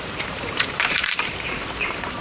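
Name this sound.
ladle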